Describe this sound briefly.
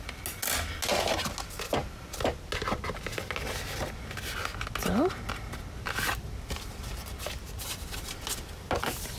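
Hands handling and rubbing paper and card stock with craft tools: scattered taps, scrapes and rustles.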